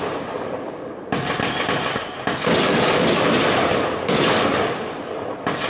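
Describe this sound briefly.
Aerial fireworks bursting overhead: volleys of rapid, sharp bangs, each volley fading away, with brief lulls between them.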